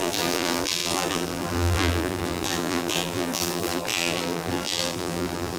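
A person chewing a mouthful of food up close, giving a dozen or so short, crisp crunches and mouth clicks at uneven intervals.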